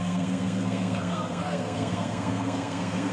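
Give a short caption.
Turbocharged Camaro drag car's engine running at a steady idle.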